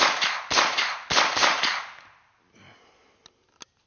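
Wilson Combat AR9-G 9mm carbine firing a quick string of semi-automatic shots over about two seconds, the echo trailing off. It is followed by two faint sharp clicks as the gun stops on what looks like another light primer strike.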